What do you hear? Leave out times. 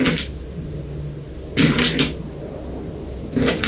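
Dried fava beans being handled and set down one at a time on a paper sheet on a table.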